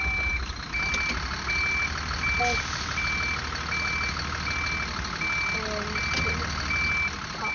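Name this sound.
reversing alarm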